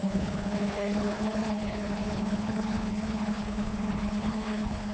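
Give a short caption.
Blade 350 QX3 quadcopter's electric motors and propellers running with a steady buzzing hum, heard from the onboard camera, the pitch wavering as the motors change speed.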